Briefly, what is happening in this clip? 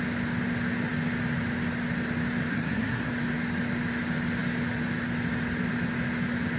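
Steady machine hum with a constant low tone and a hiss above it, unchanging throughout.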